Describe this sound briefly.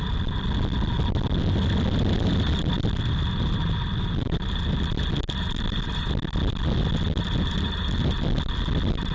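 Motorcycle on the move, its engine running steadily under heavy wind rush on the camera microphone.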